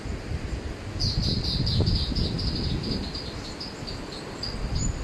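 A run of short, high chirps from a small animal, quick at first and slowing and fading over about four seconds, then a few higher notes near the end, over a low rumble.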